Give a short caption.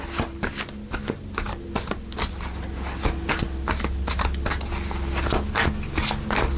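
A tarot deck being shuffled by hand.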